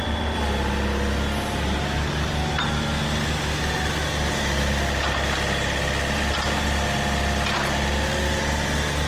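Yanmar VIO55 mini excavator's diesel engine running steadily with a low pulsing hum while the upper structure slews around. Four short sharp clanks come through over the engine, in the second half.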